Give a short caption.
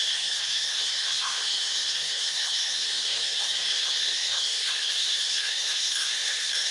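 Steady, high-pitched chorus of insects that does not let up, with a few faint ticks over it.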